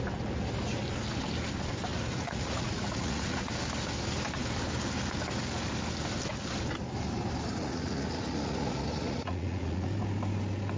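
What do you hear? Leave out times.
Chicken cooking in a frying pan.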